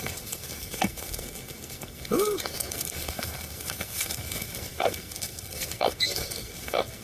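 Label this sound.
coot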